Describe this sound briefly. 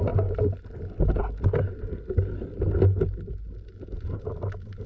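Muffled underwater noise heard through a waterproof camera housing: water churning and rumbling against the housing, with scattered knocks and clicks as a speared squid is handled.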